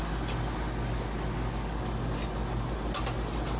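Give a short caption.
A steady low outdoor rumble throughout.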